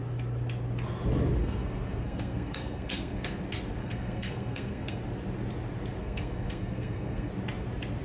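Craftmade 52-inch ceiling fan running at speed: a steady motor hum with a sharp tick repeating about three times a second, and one thump about one and a half seconds in.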